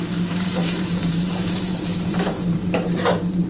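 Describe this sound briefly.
Chopped tomatoes with spices sizzling in oil in a non-stick pan while being stirred with a wooden spatula.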